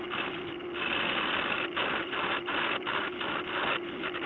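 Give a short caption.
Wood lathe running with a turning gouge cutting a spinning blank of dead ash: a steady hum under a rough, crackling cutting noise.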